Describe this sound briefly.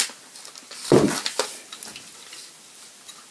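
Handling noise from a rifle scope being fitted to an airsoft rifle: a light click.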